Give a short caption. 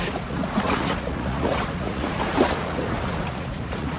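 Small lake waves lapping and splashing irregularly on a stony shore, with wind buffeting the microphone.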